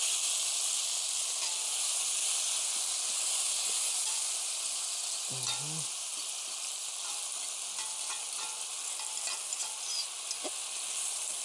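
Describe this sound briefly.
Natural seasoning frying in hot oil in a pot: a steady sizzle, with the clicks and knocks of a utensil stirring it against the pot now and then.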